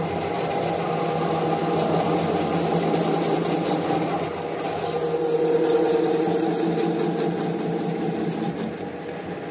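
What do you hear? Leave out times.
Metalworking machinery running steadily in a workshop.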